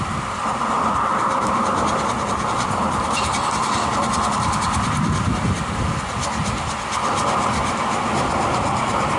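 Scratchy rubbing as fingers press and work a vinyl window decal onto the windshield glass, swelling and fading in waves.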